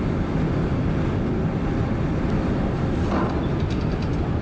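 Steady low rumble of wind buffeting the microphone on a ferry's open upper deck, with a few faint clicks about three and a half seconds in.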